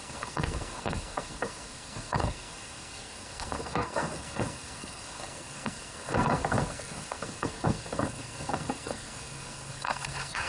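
Plastic knocks and clacks of a Ford Focus MK2 headlamp unit being slotted and pressed back into its mounting: a dozen or so irregular hits, the loudest about a third of the way in and a quick cluster about halfway.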